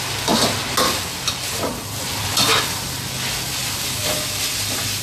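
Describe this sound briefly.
Rice vermicelli stir-frying in a wok: a steady sizzle, with a spatula scraping and knocking against the pan in irregular strokes as the noodles are tossed.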